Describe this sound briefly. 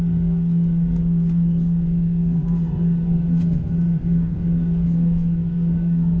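Boeing 737-800's CFM56 jet engines heard from inside the cabin over the wing during the landing rollout.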